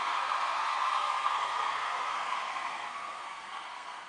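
A steady hiss like static, strongest in a mid-pitched band, slowly fading over the few seconds.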